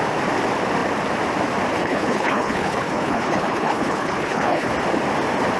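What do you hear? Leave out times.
Fast mountain river rushing steadily over whitewater rapids, close by and loud.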